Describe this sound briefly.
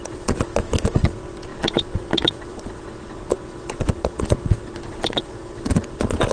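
Typing on a computer keyboard: irregular keystrokes, some in quick runs of several presses, with pauses between.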